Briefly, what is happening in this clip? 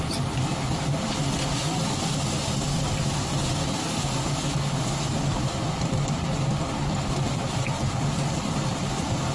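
Beef large intestine (daechang) and tripe (yang) sizzling on a wire grate over charcoal, with scattered small pops and the occasional click of metal tongs against the grate, over a steady low hum.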